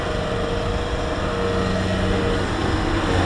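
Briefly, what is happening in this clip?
Diesel engine of a Kubota rice combine harvester running under load in deep mud.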